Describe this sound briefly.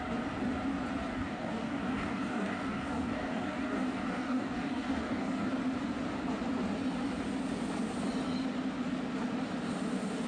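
Red S-Bahn electric train rolling slowly past close by on the station tracks: a loud, steady low drone.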